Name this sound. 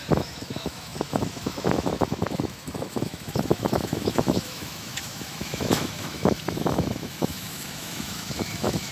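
voices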